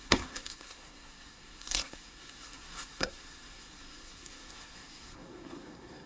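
A hatchet with a piece of wood wedged on its blade is smacked down on a log to split kindling: four sharp wooden knocks over about three seconds, the first the loudest.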